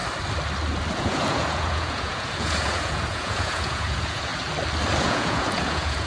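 Sea waves washing steadily, with wind rumbling in uneven gusts on the microphone.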